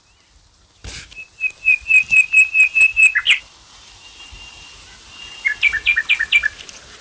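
A bird calling: a run of about nine quick, evenly spaced whistled notes that grow louder, with a short snap just before it. Near the end comes a second, shorter run of two-pitched notes.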